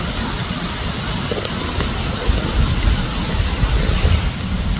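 Low rumbling bumps of the phone being handled and moved, loudest in the second half, over a steady outdoor hiss. A few faint, short high chirps and light clicks are scattered through.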